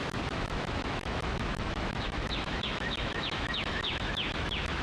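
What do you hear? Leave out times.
Wind buffeting the microphone over steady outdoor background noise, while a bird calls: a few separate down-slurred whistles.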